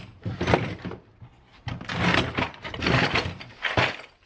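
A plastic rolling toolbox being opened and searched: its latches and lid knock, then the tray and the tools and small parts in it clatter in several separate bursts as hands rummage through them.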